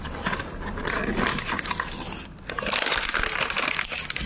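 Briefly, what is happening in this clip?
Hands handling packaging: a cardboard box, paper shred filling and plastic wrapping rustling, crinkling and scraping, with scattered sharp taps and clicks.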